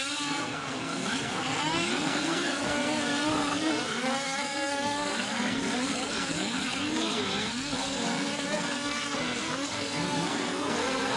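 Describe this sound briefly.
A pack of 1/5-scale RC off-road race trucks, their small two-stroke gas engines revving up and down as they race. Many overlapping engine pitches keep rising and falling without a break.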